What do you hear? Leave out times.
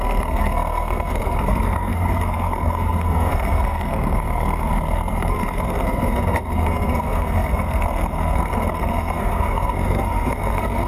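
Racing kart engine running hard at speed, recorded close up from the kart's rear, with a steady heavy low rumble.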